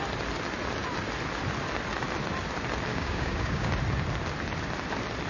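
Steady rain pouring down onto a paved road and plastic tarps.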